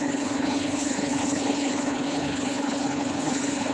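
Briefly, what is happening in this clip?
A steady machine hum, one constant low tone, over an even hiss.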